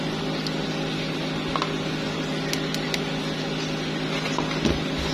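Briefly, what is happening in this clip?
A steady machine hum, with a few light clicks and taps from plastic lighter cases and cardboard boxes being handled.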